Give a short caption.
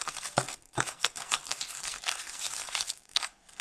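Wire whisk beating mashed potatoes in a stainless steel bowl: quick clicks and taps of the wires striking the metal, mixed with the soft squish of the mash.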